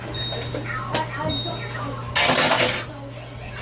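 A short, loud rattle of kitchen items being handled, lasting about half a second, a little past the middle, over a steady low hum.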